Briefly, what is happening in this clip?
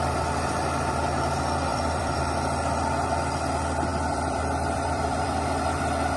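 Heavy diesel earthmoving machinery running steadily.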